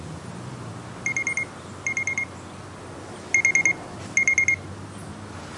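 Samsung Gear S3 frontier smartwatch alarm going off: four short bursts of rapid high beeps, each burst a quick run of about four pips, coming in two pairs starting about a second in.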